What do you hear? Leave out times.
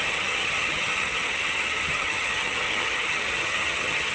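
Handheld hair dryer running steadily on wet hair, a constant blowing hiss.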